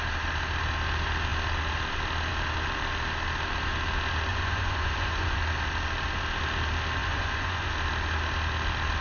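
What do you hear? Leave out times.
Honda Super Cub C125's small air-cooled single-cylinder four-stroke engine running steadily at cruising speed, with wind and road noise from riding.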